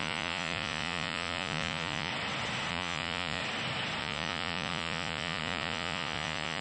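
Steady rush of a small waterfall spilling over rocks into a pool.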